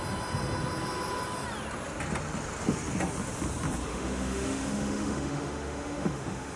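A JNR Class DE10 diesel-hydraulic locomotive's engine running steadily as it pulls a train slowly along. There are several sharp knocks from the wheels on the track, the loudest about two and a half seconds in.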